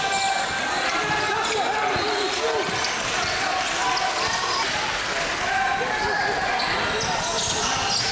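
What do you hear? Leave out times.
Live sound of a youth basketball game in a gym: a basketball bouncing on the hardwood court, over a steady mix of indistinct players' and spectators' voices.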